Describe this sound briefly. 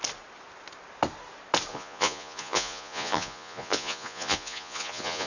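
Axe chopping into a dry standing dead spruce.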